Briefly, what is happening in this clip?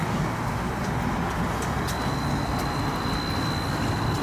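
Traffic at night: a steady, distant traffic hum.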